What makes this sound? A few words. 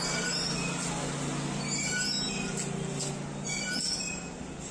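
bird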